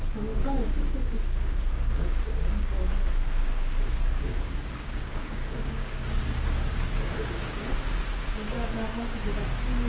dry landscape garden, Daisen-in, Kyoto - waterfall, gravel river stream
curves of ancient trees
writing stories upon the sky
writing their silences, with bouncing wooden-floor noise
gardens sonority